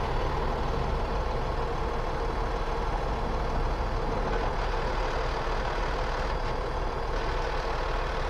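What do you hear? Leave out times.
Fire truck's diesel engine running steadily with an even low hum.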